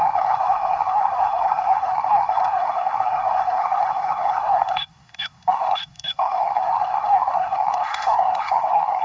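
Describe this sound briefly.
Electric gear motors of a Huina RC toy excavator whirring steadily.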